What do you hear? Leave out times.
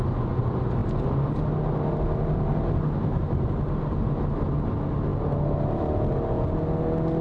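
Honda Civic Si's turbocharged 1.5-litre four-cylinder, fitted with a PRL high-volume intake, being driven hard: the engine note climbs in pitch, drops at a shift and climbs again.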